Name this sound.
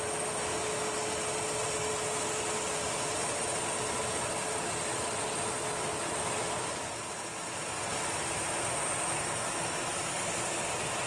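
jet engine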